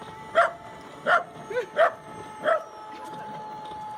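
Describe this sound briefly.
A small dog barking repeatedly, about a dozen short sharp barks in bunches.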